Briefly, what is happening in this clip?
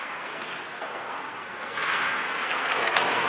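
Ice hockey play.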